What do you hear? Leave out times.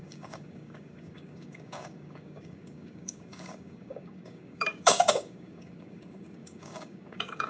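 Close-miked eating sounds: soft chewing with a few small clicks.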